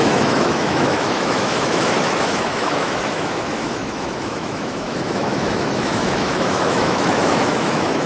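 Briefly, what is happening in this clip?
Ocean surf: waves breaking and washing ashore.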